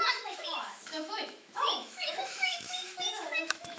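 Children's voices talking over one another, with a few short sharp clicks near the end.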